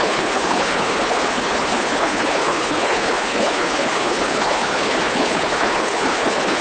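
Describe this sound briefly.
River water rushing over boulders and small waterfalls, a steady, unbroken rush of white water.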